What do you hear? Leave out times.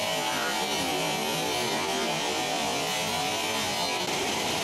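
Steady electrical hum with hiss.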